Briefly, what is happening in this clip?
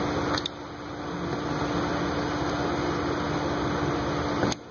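A suction device runs steadily, holding a slight vacuum on the car's cooling system so no coolant spills while a hose is off. It makes a continuous noisy rush with a low hum, dropping away briefly a few times and building back up.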